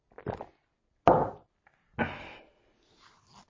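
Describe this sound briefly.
Close-miked mouth and handling sounds around a drink of cola.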